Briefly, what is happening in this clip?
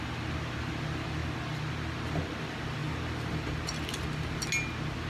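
Steady low mechanical hum in a small room.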